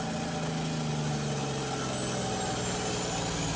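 Diesel engine of a tractor-trailer running steadily, heard from the cab, with a faint high whine that slowly falls in pitch.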